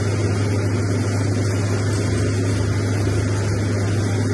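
A steady low hum with a faint rumbling haze beneath it, unchanging throughout, like a motor or machine running.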